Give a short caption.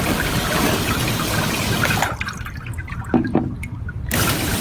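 Garden hose spray nozzle spraying water onto a turtle's shell on a drain grate, in two long bursts, with water dripping through the grate in the pauses.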